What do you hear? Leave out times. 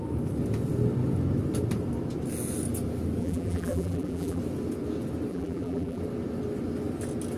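King Long XMQ6871CY coach's engine and road noise heard from inside the cabin, a steady low rumble and hiss while under way.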